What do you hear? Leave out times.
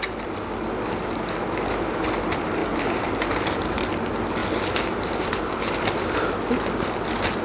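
Scissors cutting through a plastic courier mailer bag while the plastic is handled, a steady crinkling rustle with many short, sharp snips and crackles.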